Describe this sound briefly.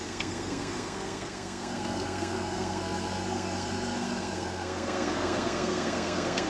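Diesel engines of a JCB 3DX backhoe loader and a Mahindra tractor running.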